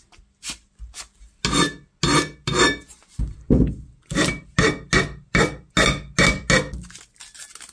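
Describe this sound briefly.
A stiff bristle brush scrubbing a wet cast-iron grinder part, over a low steady hum.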